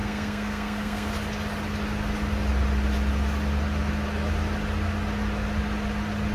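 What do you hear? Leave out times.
Steady hum of a running fan motor.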